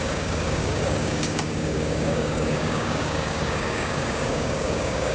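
Bell 206 turbine helicopter flying over, a steady drone of its turboshaft engine and rotor. A couple of faint clicks come about one and a half seconds in.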